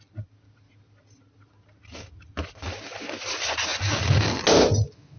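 Hands rubbing and squeezing an inflated latex balloon, a rising rubbery scrape for about two seconds, then the balloon bursts with a single sharp pop about four and a half seconds in.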